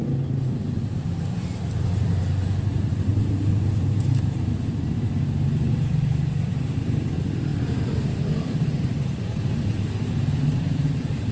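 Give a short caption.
Steady low rumble of a motor vehicle engine running, its pitch wavering a little.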